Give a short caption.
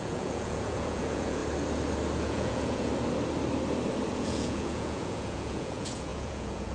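Mercedes-Benz MBE900 diesel water truck running while its PTO pump sprays water from the spray heads, a steady engine drone under a rushing spray hiss.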